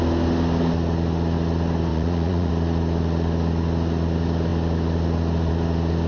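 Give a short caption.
Jabiru J170's four-cylinder Jabiru 2200 engine and propeller running in cruise, heard inside the small cabin as a loud, steady drone.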